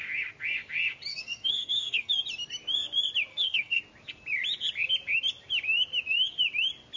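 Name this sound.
hwamei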